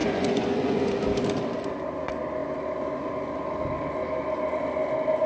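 LGB garden-railway model train of a Ge 4/4 I electric locomotive running on track. Quick clicking of wheels over the rails as the carriages pass, then after a sharp click a steady motor hum with a few pitched tones that grows louder as the locomotive approaches.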